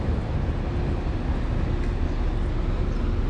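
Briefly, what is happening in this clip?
Steady low rumble of a running motor vehicle with no distinct events, and a faint hum that comes and goes over it.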